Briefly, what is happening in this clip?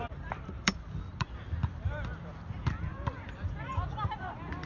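Men's outdoor volleyball game.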